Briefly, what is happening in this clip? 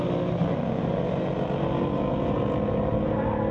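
Two V8 muscle cars, a 454 big-block Monte Carlo SS with an automatic and a Boss 302 Mustang with a four-speed, launching side by side on a drag strip and accelerating hard at full throttle.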